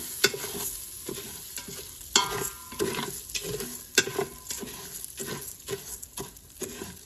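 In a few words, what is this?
stirring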